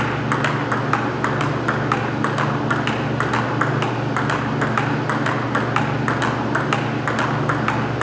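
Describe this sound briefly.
Table tennis balls being struck back and forth.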